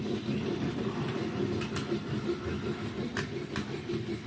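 Battery-powered toy train running along plastic track: a steady whir of its small motor and gears, with a few sharp clicks about one and a half and three and a half seconds in.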